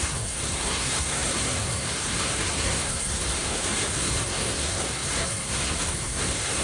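A heavy, fast-flowing waterfall pouring into a pool: a steady, even rush of water noise that cuts off suddenly at the end.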